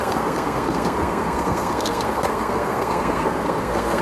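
A man chewing a mouthful of pizza close to the microphone: soft, irregular wet clicks and smacks over a steady background hiss.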